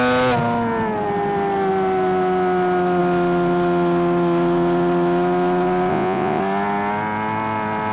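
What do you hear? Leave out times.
Honda CBR600RR race bike's inline-four engine at high revs, heard from the bike itself: the pitch climbs and sags through the corners, with several sharp breaks at gear changes.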